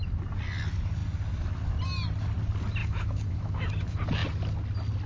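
Silver gulls calling: several short, high squawks, the clearest near the start and a little before halfway, over a steady low rumble.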